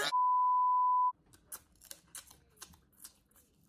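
A short burst, then a steady high censor bleep about a second long, edited in with all other sound muted under it. After it come many small wet clicks and cracks of seafood being eaten: crab shell and meat handled at the mouth and chewed.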